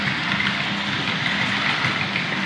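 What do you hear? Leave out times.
Piko H0 model SU45 diesel locomotive and double-deck coaches running on model railway track: a steady rolling rumble of the wheels, with a faint steady hum underneath.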